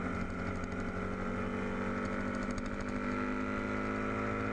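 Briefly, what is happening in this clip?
Vintage production racing motorcycle's engine heard from on board at high revs.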